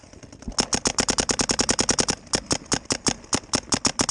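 Paintball marker firing rapid strings of shots, about ten a second. The shooting starts about a second in and stops twice briefly.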